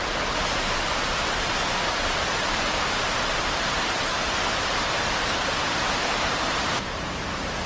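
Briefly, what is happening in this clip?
Rushing creek water tumbling over rocks: a steady roar of whitewater rapids.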